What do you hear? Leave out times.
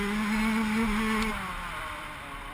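Suzuki RM85 85cc two-stroke motocross engine racing on a dirt track, revving up through the gears and falling off as the throttle is shut for corners, several times over. Heard from a helmet camera, with wind noise on the microphone.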